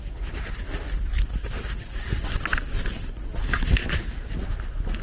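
Footsteps walking on a dirt road, with two sharper clicks about two and a half and three and a half seconds in.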